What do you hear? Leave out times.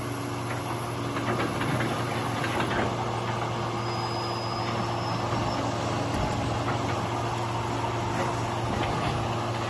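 Komatsu PC450 crawler excavator's six-cylinder diesel engine running steadily as the machine moves on its tracks, with a few sharp metallic knocks.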